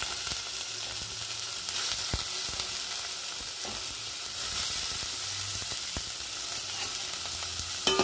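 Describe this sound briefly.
Paneer cubes sizzling as they fry in melted ghee in a stainless steel pan, stirred with a metal spatula. The spatula scrapes and clinks against the pan.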